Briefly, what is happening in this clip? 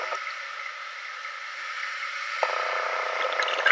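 Scuba diver breathing underwater through a regulator.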